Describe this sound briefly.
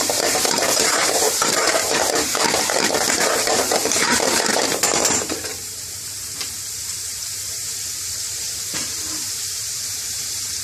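Chicken pieces sizzling in an onion and tomato masala in a metal pan, with a metal spoon stirring and scraping through them.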